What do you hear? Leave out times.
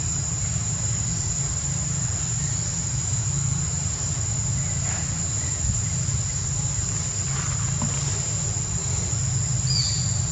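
Insects droning on one steady high pitch, with a low background rumble and a few faint bird chirps.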